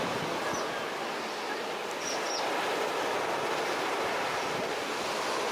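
Sea surf breaking on a sandy beach, a steady wash of noise, with light wind gusting on the microphone.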